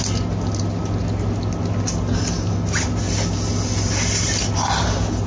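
Wet squishing and smacking of crab being eaten and its meat picked from the shell by hand, over a steady low hum. The squishing grows louder over the last few seconds.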